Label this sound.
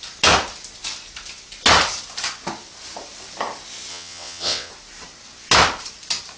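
impact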